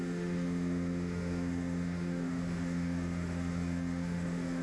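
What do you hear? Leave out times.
Twin Otter's turboprop engines and propellers droning steadily, heard from inside the cockpit on final approach.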